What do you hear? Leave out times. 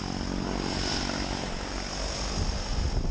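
Propeller airplane engine running close by, a steady drone with a high whine over it.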